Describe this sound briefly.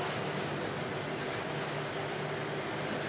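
Steady, loud whir of running machines and fans, a constant noisy rush with a low hum under it that does not change.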